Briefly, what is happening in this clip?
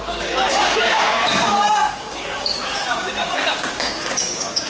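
A football being kicked and bouncing on a hard outdoor court in a match, several sharp thuds spread through the time, with players calling out at times.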